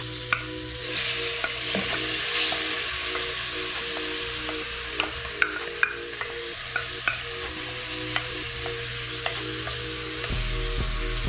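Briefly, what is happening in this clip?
Curry-marinated jack crevalle chunks sizzling as they go into a hot pot of oil and spices.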